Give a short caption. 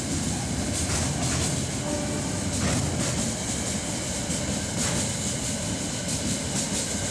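DSG-class diesel shunting locomotive running on the rails.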